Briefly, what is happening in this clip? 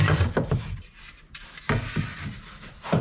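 Mahogany boards knocked and slid about on a wooden workbench.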